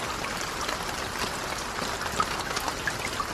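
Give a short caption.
Steady rain falling on lake water: a constant even hiss with many scattered, sharper drop splashes.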